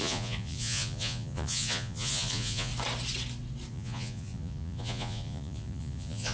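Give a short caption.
Paper and sticker sheets being handled.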